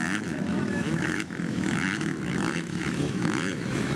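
Several motocross bike engines racing together over a bumpy dirt track, their revs rising and falling as the riders throttle on and off over the whoops and jumps.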